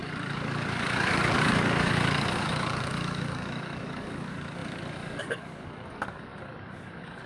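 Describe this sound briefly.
A motor vehicle passing by.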